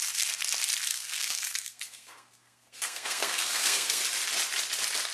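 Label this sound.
paper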